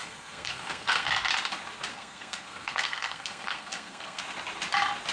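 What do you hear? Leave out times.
A LEGO Great Ball Contraption pump module running loaded with small plastic balls: an irregular stream of clicks and clatter as the balls knock against each other and the plastic parts while the pump pushes them through.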